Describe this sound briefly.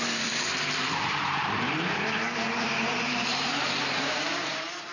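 Drift car's engine revving up and down while its tyres squeal through a long sideways slide.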